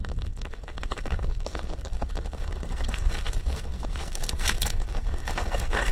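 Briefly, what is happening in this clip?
Close handling of a live mud crab being pinned in wet mud and bound with a strip: dense, irregular crackling and clicking with scraping, over a steady low rumble.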